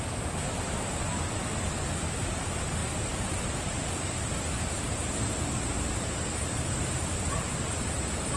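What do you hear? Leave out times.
Steady, even rushing noise with a constant high hiss on top, unchanging throughout.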